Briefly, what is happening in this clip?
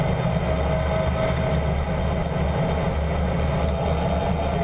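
Bicycle coasting fast downhill: a steady rush of tyres on asphalt and wind, with a sustained whine from the brakes held on for the descent, its pitch drifting slowly up and down.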